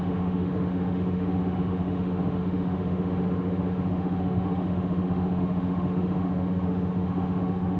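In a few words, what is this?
ship engine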